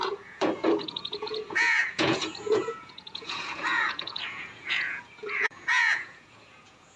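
Crows cawing about four times, short harsh calls spaced a second or so apart. Light knocks and rustles of green chillies being dropped and pressed into a blender jar come in between.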